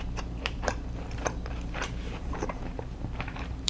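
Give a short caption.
Close-miked chewing of a soft corn-tortilla street taco: scattered wet mouth clicks and smacks.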